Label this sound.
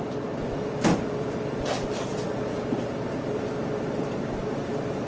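food container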